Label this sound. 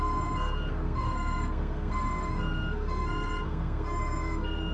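reversing alarm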